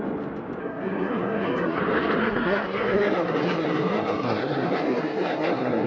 Sound effects > Other mechanisms, engines, machines
BAe 125-800A, Takeoff, from local airport 2.77 miles away. Recorded with SONY IC Recorder. Mod. ICD-UX560F